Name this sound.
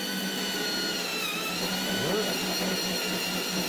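core drill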